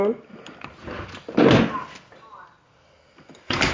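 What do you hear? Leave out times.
Sliding glass patio door being handled.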